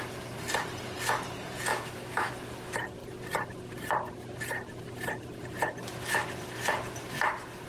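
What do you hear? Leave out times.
Chef's knife slicing fresh ginger into thin strips on a wooden cutting board.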